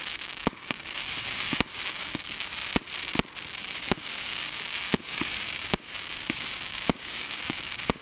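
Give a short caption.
Mars Pyrotechnics 'The Godfather' consumer firework cakes firing.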